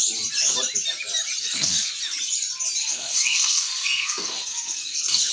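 Many small caged songbirds chirping and twittering together in a dense, high-pitched chatter, with a few low knocks from cages being handled.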